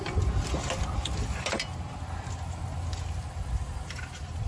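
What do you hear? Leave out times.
Intake manifold of a Kia Sportage engine being worked loose and lifted out by hand.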